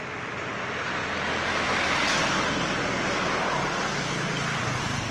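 Rushing engine noise of something passing by, swelling to a peak about two and a half seconds in and then slowly fading, with a low engine hum coming through near the middle.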